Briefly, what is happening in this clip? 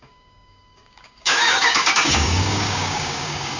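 A few faint clicks.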